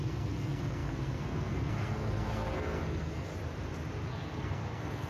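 Steady low rumble of a vehicle engine running close by, easing slightly toward the end.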